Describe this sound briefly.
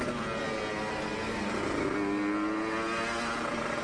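Kawasaki Ninja motorcycle with an aftermarket Aitech exhaust, ridden on the road. Its engine note rises and falls over and over as the rider accelerates and eases off through the gears.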